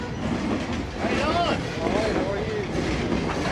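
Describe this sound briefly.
A caboose and gondola cars of a slow freight train rolling past close by, wheels clicking over the rail joints.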